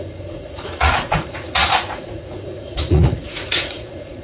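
Scattered clicks and knocks of a Paslode IM350 framing nail gun's parts and a cordless drill/driver being handled and set in place on a towel-covered bench during reassembly. There is no drill motor running.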